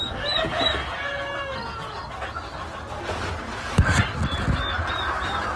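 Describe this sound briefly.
Chickens calling.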